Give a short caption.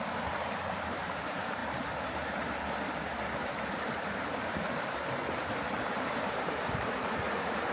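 Jemez River rushing over rocks in small rapids: a steady hiss of running water that grows gradually louder as the bank is approached.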